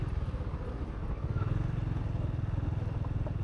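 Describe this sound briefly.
A motorbike running along a road, heard from on board.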